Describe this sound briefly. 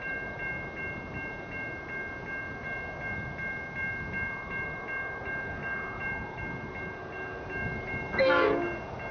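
Pacific National G-class diesel-electric locomotives hauling a container freight train, running steadily as they approach.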